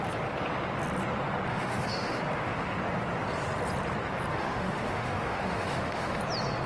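Steady rushing water from nearby rapids, with two short high chirps about two and six and a half seconds in.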